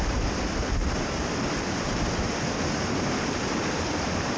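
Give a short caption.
River rapids rushing over rocks, a steady hiss of running water.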